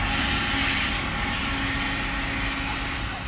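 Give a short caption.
Coal train of hopper wagons rolling past.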